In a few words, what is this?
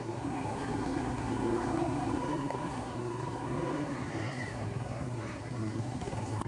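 motorcycle engine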